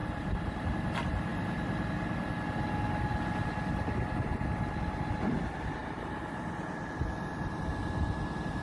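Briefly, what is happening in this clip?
Diesel engine of a Putzmeister 47 m truck-mounted concrete boom pump running steadily at idle.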